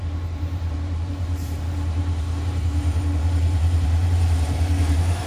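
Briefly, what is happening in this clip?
Diesel freight locomotives running under power, a low engine drone growing steadily louder as the three units (EMD SD70M-2 leading, GE ET44AC and ES44AC trailing) approach and pass beneath.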